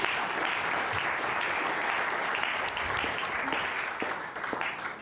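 Audience applauding, a steady spell of clapping that dies away near the end.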